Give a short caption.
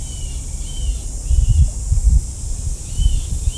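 Steady high-pitched drone of insects.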